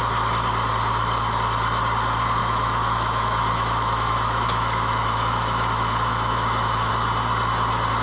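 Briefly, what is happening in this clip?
Allis-Chalmers 200 tractor's six-cylinder diesel engine running steadily with no exhaust pipe fitted, driving the hydraulic pump while the new hoses are cycled under pressure.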